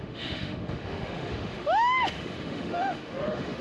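Wind buffeting the microphone while riding a bicycle, a steady rushing noise. About two seconds in, a woman's wordless voice gives one strong call that rises and falls, followed by a few shorter ones near the end.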